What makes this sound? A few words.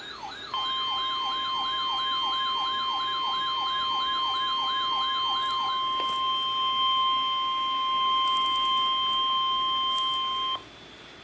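weather radio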